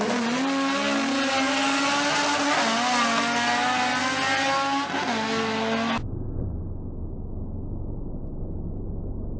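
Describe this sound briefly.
Hatchback drag car's engine running hard at high revs with tyre squeal as it launches off the line, its pitch stepping up and holding.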